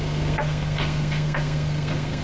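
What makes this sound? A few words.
clock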